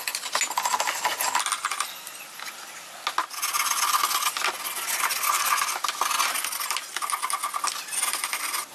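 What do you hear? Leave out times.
Rubber-gloved hands scrubbing and handling aluminium moka pot parts in a tub of cleaning liquid: dense scratchy rubbing with small clicks and clinks, in stretches broken by several short pauses.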